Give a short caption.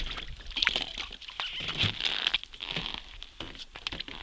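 Irregular crunching, crackling and rustling as an ice angler shifts on packed snow and ice beside the fishing hole and handles his rod and clothing, over a steady low rumble.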